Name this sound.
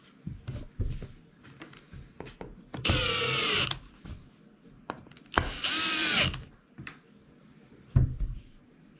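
drill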